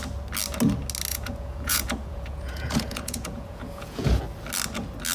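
Hand ratchet clicking in short runs as the small brass screws of a raw water pump cover plate are snugged up.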